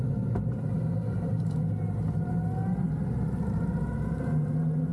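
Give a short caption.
Motorcycle engine running at cruising speed.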